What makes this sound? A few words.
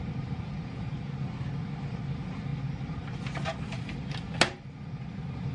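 motor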